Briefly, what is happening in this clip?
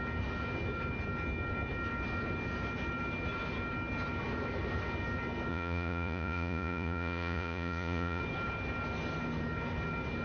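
Freight train of tank cars rolling steadily past: wheels rumbling and clattering over the rails, with steady high-pitched ringing tones over the rolling noise.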